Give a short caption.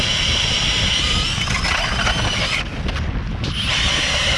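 Cordless drill spinning an ice auger down through hard-packed snow and lake ice, its motor whining steadily and stopping and restarting a few times. Wind rumbles on the microphone throughout.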